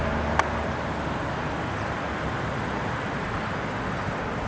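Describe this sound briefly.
Steady outdoor background rumble like distant traffic.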